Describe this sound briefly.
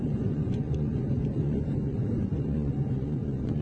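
Airliner cabin noise in flight: a loud, steady low rumble of engines and airflow, unchanging throughout.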